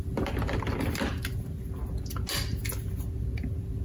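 Scattered light clicks and taps as a deck of game cards is handled and lifted out of a plastic box insert, over a faint steady hum.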